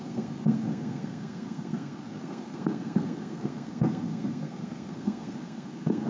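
Distant fireworks bursting in the air: five dull, muffled bangs, spaced one to two seconds apart, with the last two close together near the end.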